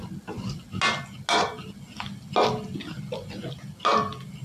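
A ladle scraping and knocking against an aluminium kadai as a thick curry is stirred: about five sharp strokes at uneven intervals.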